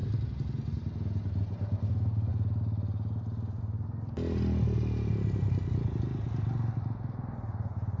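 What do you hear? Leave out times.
Apollo 125cc dirt bike's single-cylinder four-stroke engine running as it is ridden, revving up and easing off again several times.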